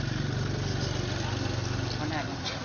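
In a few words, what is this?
vehicle engine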